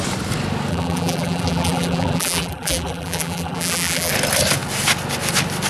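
Pneumatic roofing nailer firing twice, about half a second apart, near the middle, over a steady low engine hum. Asphalt shingles scrape and rustle as they are handled in between.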